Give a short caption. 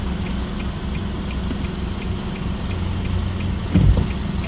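Car engine idling, heard from inside the cabin.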